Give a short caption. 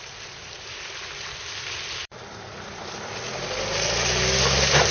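Land Rover Freelander 2 TD4 diesel engine running at low revs as the 4x4 crawls over rough ground, its note rising and falling as the driver works the throttle.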